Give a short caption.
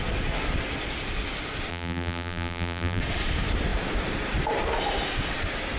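A 400-model wood pellet mill running and turning out pellets.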